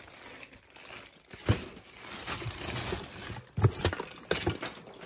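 Clear plastic bag wrapped around a kettlebell crinkling as it is handled over a cardboard box, with a few dull thumps, the loudest about three and a half seconds in.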